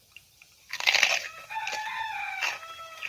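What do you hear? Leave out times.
Close-up eating sounds: chewing, biting and crunching of mouthfuls of rice and fish paste eaten by hand, with many small wet clicks.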